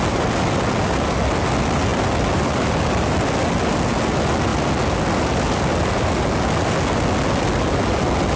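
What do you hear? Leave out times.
Open-cockpit cabin noise of a 1940 Waco UPF-7 biplane in level flight: a steady rush of slipstream wind over the microphone blended with the drone of its Continental W-670 seven-cylinder radial engine.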